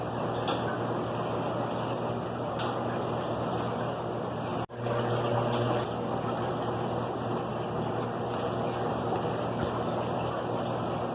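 Steady rush of running water from aquarium filters in a fish room, briefly cutting out twice.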